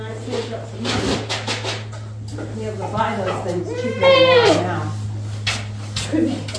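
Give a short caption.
Goats bleating in short, wavering calls, on and off throughout, over a steady low hum.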